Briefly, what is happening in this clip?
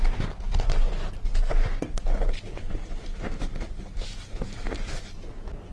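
Close-miked eating sounds: bites into crumbly green-powder-coated blocks flecked with pink petals and chewing, a dense run of many short sharp clicks.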